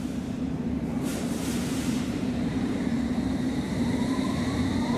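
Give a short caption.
London Underground S stock train pulling away from the platform, a steady rumble of wheels on rail under faint rising whines as it gathers speed.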